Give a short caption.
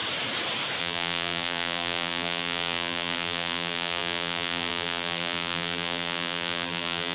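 Waterfall pouring into a plunge pool close by, with a curtain of spray falling beside it: a loud, steady rush of water.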